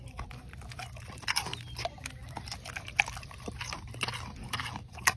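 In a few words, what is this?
pig chewing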